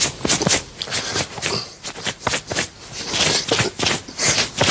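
Irregular rustling and soft knocks of clothing and couch upholstery as a person squirms and rubs his arms and chest.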